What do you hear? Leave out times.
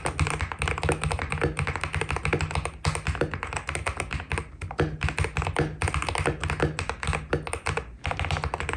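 Steady fast typing on a Keydous NJ80 mechanical keyboard with a steel plate, KTT Red Wine linear switches lubed with Krytox 205g0, 58g two-stage springs and PBT Cherry-profile keycaps: a dense, unbroken stream of keystrokes.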